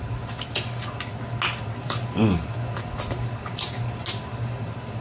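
Close-up eating sounds of a man chewing chicken wing meat: several sharp wet lip smacks and mouth clicks, with a brief hummed "mm" about halfway through.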